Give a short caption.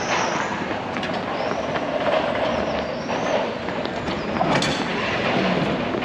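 City tram running on street rails.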